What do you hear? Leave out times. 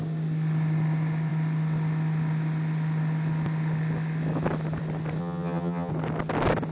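A RIB's outboard motor running steadily at speed, with rushing water and wind buffeting the microphone.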